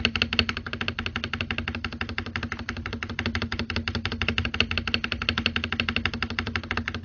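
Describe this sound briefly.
An SA-profile keyboard spacebar gives a few scattered clicks as it is snapped onto its switch and stabilizers, one of them sharp.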